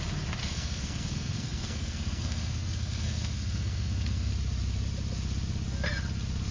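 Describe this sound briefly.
Squid and onions sizzling hard in a wok over a high gas burner, whose flame gives a steady low rush underneath.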